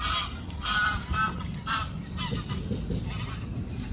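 Greylag geese honking faintly: a run of about half a dozen short calls over the first two and a half seconds, growing sparser after.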